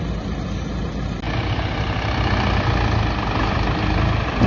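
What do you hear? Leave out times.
Wheeled tractor's diesel engine running steadily as the tractor drives up the ramp onto a low-bed tow truck trailer.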